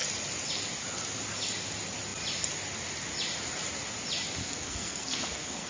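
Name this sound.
bird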